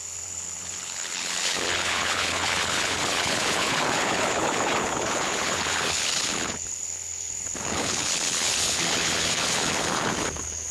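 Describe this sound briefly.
Align T-Rex 500 electric RC helicopter in flight, heard from a camera on its nose: a steady high whine from its motor and drivetrain, with rushes of rotor wash and wind noise that swell and fade several times as it manoeuvres.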